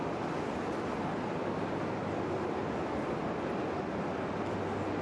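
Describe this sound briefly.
Loud, steady running noise of a train going by, with no distinct exhaust beat.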